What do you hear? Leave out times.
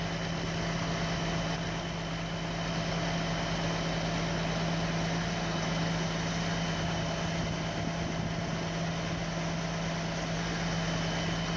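Heavy wrecker tow truck's diesel engine running steadily.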